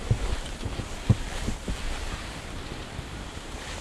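Skis sliding over rutted, lumpy snow, with faint wind on the camera microphone and several low knocks, the loudest right at the start.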